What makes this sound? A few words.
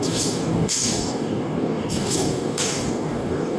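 taps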